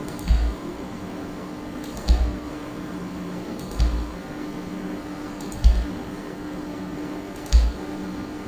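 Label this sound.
mouse clicks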